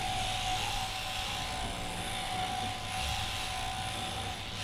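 Sheep-shearing handpiece on its drive shaft running steadily as it cuts through a sheep's fleece, a constant mechanical buzz.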